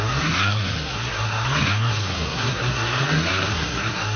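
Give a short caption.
A Duramax LB7 6.6-litre V8 turbodiesel idling steadily while still cold.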